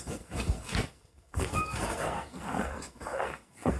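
Handling noise: a phone's microphone rubbing and knocking against hoodie fabric, irregular scuffs with two short lulls.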